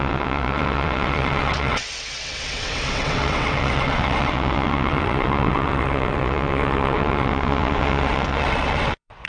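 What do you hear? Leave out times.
Railway wagons rolling past close by, a steady loud rumble and rush of wheels on rail.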